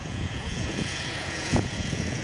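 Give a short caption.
Personal watercraft engine running steadily at high revs to drive a flyboard's water jets, a continuous droning rush, with three brief knocks.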